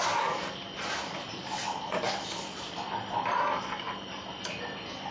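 Metal spoon stirring thick gravy in a steel pot: a few faint scrapes and clicks of the spoon against the pot, with soft wet mixing sounds between them.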